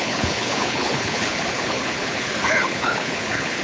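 Steady rushing of a flowing river. A voice is heard faintly and briefly about three quarters of the way through.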